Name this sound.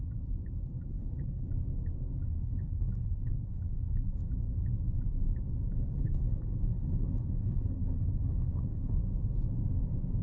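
car interior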